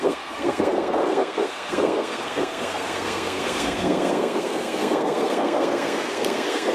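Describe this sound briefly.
Distant jet engine noise from a Boeing 737-800's CFM56 turbofans as the airliner comes in to land and touches down, a steady rushing noise with wind gusting on the microphone.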